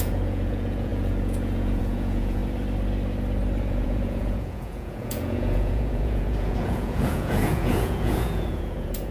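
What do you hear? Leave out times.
A river cargo boat's engine running steadily, its pitch shifting a few times, with a higher whine that rises and falls.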